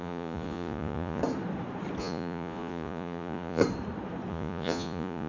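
Fingers mixing rice and fish curry by hand on a metal plate, with three sharp clicks against the plate about one and a half, three and a half and four and a half seconds in, the middle one the loudest.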